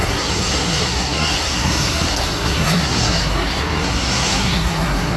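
A motor running: a steady low rumble with a low hum that comes and goes.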